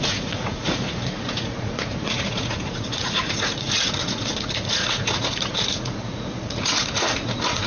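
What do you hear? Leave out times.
Foil trading-card pack from 2019 Topps Tier One Baseball being torn open and crinkled by hand: irregular crackling tears.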